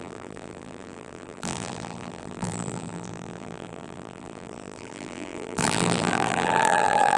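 Volleyball being struck: two sharp smacks about a second apart, then a louder hit about five and a half seconds in, followed by shouting and cheering that grows louder toward the end.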